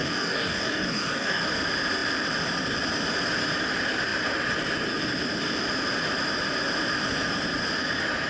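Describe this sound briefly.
Wind rushing over a Sony HDR-AS15 action camera's microphone as a skier runs fast down a groomed piste, mixed with skis running on the snow.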